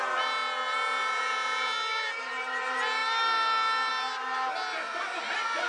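Several plastic horns blown by a crowd, long overlapping held notes over crowd noise, with two strong long blasts, one about half a second in and one about halfway through.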